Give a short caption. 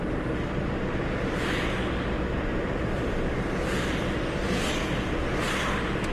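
A Mercedes-Benz car driving along a town road: a steady low rumble of engine and tyres.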